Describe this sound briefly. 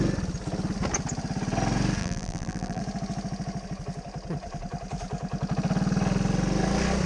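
Honda ATC 125 three-wheeler's small single-cylinder four-stroke engine revving in repeated bursts as the stuck machine is throttled to work it out of a muddy creek bed.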